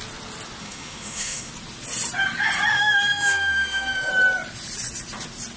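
A rooster crowing once: a single held call of about two seconds, starting about two seconds in and dropping slightly in pitch at the end.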